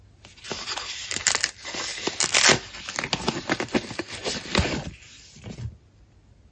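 Plastic packaging pouch being torn open and crinkled by hand for several seconds, with one loud sharp rip about two seconds in. The sound stops about five and a half seconds in.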